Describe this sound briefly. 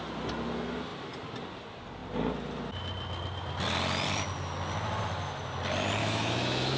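Heavy off-road trial truck diesel engines revving hard and easing off again and again, each surge carrying a high whistle that rises and falls with the revs. The sound changes abruptly several times, as shots switch.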